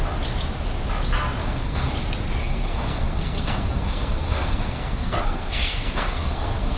Buzludzha, Bulgaria, inside - Buzludzha, Bulgaria
Inside the monument of Buzludzha, a ruin of socialist architecture, the roof is incomplete, a lot of rubble lay around, swallows made their nests... the recording is rather quiet, the microphones stood on a remote place since the wind was quite heavy in this building on this peak of a mountain
Стара Загора, Бългaрия, 16 July 2019, 13:18